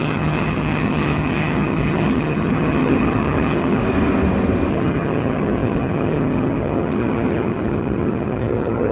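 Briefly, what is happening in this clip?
Rolls-Royce Trent 700 engines of an Airbus A330-300 at takeoff power, a deep rumble. After an abrupt cut, a Boeing 747-400 freighter's four jet engines whine on final approach, a high tone slowly falling.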